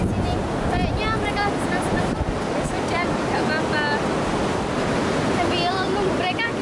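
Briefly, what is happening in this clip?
Wind buffeting the camera microphone in a steady, heavy rumble, with girls' voices talking underneath it at times.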